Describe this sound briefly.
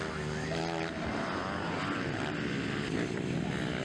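Motocross bike engines revving and dropping as riders work the throttle and shift, several bikes overlapping in a continuous rising-and-falling drone.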